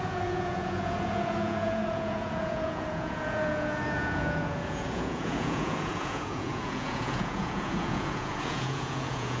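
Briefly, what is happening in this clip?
A fire truck's siren winding down.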